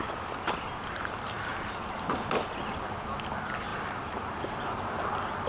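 An insect chirping in a steady rhythm, about five high pulses a second, over a steady outdoor background hiss. Two sharp clicks stand out about two seconds in.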